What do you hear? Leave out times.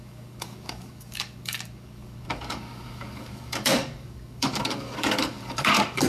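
Sharp plastic clicks and rattles as a cassette tape and its clear case are handled and a disc player is loaded.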